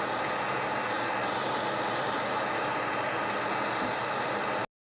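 Handheld gas torch flame burning with a loud, even rushing noise, heating a rusted, seized control-arm nut to free it. The sound cuts off abruptly near the end.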